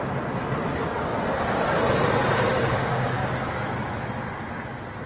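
A road vehicle passing on the bridge, its rumble and low engine hum swelling about two seconds in and then fading away.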